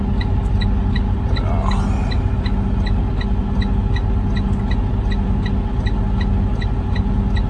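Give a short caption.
Semi truck heard from inside the cab while driving: a steady engine and road drone.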